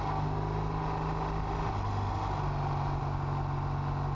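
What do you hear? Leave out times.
Classic Triumph Bonneville's parallel-twin engine running under way on the bike.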